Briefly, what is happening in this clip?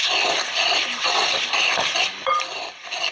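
Wooden pestle scraping and rubbing round a ribbed ceramic makutra bowl in quick, rhythmic strokes, beating egg into sugar until the two combine into a smooth liquid mass.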